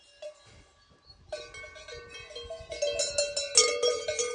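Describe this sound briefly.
Cowbells hung from the collars of grazing cows clanking irregularly as the cows move and crop grass.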